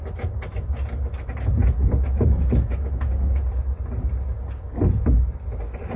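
Small metallic clicks, clinks and knocks of steering helm hardware being handled and fitted behind a fibreglass boat dashboard, irregular and busiest in the middle and again about four and a half seconds in, over a low rumble.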